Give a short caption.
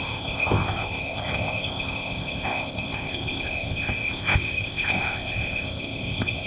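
Insects chirping steadily.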